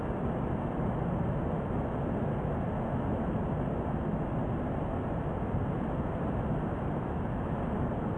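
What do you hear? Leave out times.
Waterfall pouring down onto rock: a steady, unbroken rush of falling water, deep and even in level throughout.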